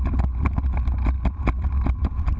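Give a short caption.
Rotax 912 flat-four engine of a P&M Quantum flexwing microlight running steadily with a deep drone, under a rapid, irregular clatter of knocks.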